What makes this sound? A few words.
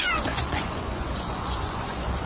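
cat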